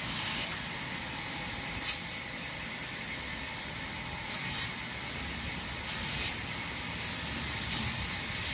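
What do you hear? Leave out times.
Vertical band saw running steadily with a high whine and hiss as it cuts branch wood into short chunks.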